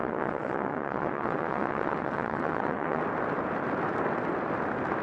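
Steady rushing noise from riding a bike pulled along a packed-snow trail: wind over the microphone mixed with tyres rolling on snow.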